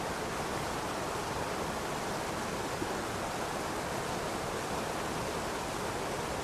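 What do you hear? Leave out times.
Water of a steep, high-gradient mountain creek rushing steadily, like one constant waterfall, tumbling down through small pools.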